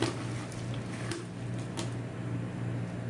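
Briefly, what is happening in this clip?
Plastic packet crinkling a few times as small chocolate pieces are tipped out into a hand, over a steady low machine hum.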